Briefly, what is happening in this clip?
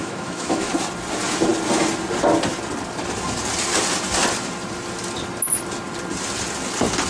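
Plastic bag rustling and crinkling as it is handled and unwrapped, with scattered knocks and clatter of objects being moved.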